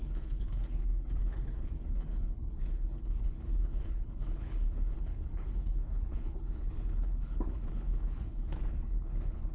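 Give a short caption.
Cabin of a small electric minibus driving over cobblestones: a steady low rumble from the tyres on the stone paving, with frequent small rattles and creaks from the bus interior.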